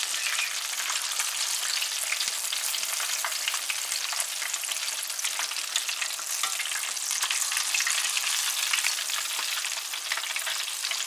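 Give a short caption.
Flour-coated chicken wings deep-frying in hot oil at medium heat: a steady, dense sizzle full of fine crackling.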